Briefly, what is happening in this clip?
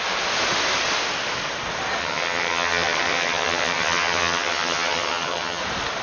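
Small Baltic Sea waves washing onto a sandy beach.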